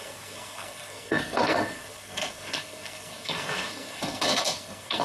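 A wok and metal ladle handled on a wok range: a series of sharp metal clanks and scrapes as the wok is set down on the burner ring. The loudest clanks come about one and a half seconds in and just before the end.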